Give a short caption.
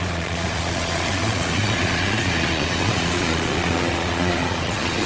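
Amtrak passenger train passing close by: a steady heavy rumble of the cars with rapid clicking of the wheels over the rail.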